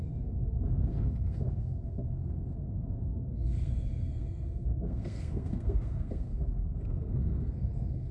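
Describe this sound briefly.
Steady low rumble of a car's engine and tyres on the road, heard from inside the cabin while driving. A few short knocks cut through it.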